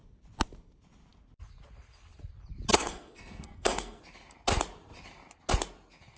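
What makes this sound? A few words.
pistol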